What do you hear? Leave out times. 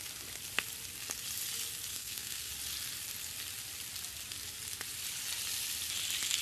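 Oil crackling faintly on a hot grill plate as it is brushed on with a lemongrass stalk.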